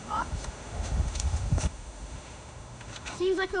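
Wind rumbling on the microphone, swelling about a second in, with a few sharp knocks. A brief high call comes just after the start, and a child's high-pitched voice speaks near the end.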